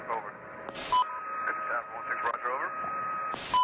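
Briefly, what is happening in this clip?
Military radio chatter: voices through a narrow, crackly two-way radio channel.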